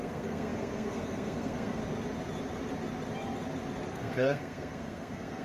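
Steady machine hum from the Icon laser base unit's cooling system running, with several steady tones in it.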